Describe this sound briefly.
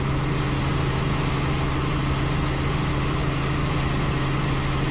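Helicopter in flight: engine and rotors giving a loud, steady drone with a strong low hum.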